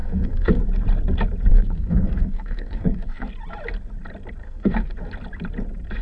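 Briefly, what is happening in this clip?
Water rushing and slapping against the fibreglass hull of a small sailing dinghy under way, with a steady low rumble and frequent knocks as the boat pounds through the chop.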